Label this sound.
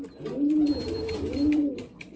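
pigeon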